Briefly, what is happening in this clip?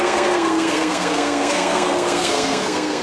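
Several sprint cars racing, their V8 engines running together at high revs, the pitch wavering up and down as they go round the track.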